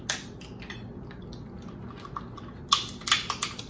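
Boiled lobster shell cracking as it is broken open: one sharp crack about a quarter second in, then a quick run of cracks and snaps about three seconds in.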